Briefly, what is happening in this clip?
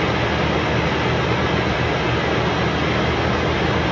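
A loud, steady mechanical drone that holds one even level throughout, with a dense hiss and faint steady tones and no strikes or changes.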